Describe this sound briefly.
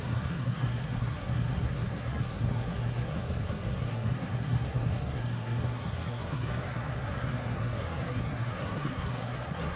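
LG system air conditioner's outdoor unit running.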